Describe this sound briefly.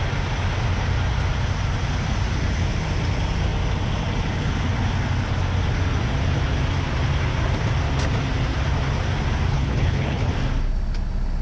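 Semi-truck on the road: a steady low engine drone under a dense hiss of road and wind noise.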